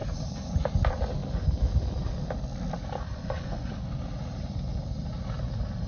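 Small gas camping stove burning with a steady low rush, with a few sharp clicks and knocks of its metal frame in the first two seconds as it is moved about.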